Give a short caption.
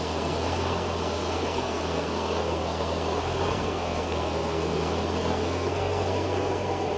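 An engine running steadily, its pitch stepping up and down several times as its speed changes.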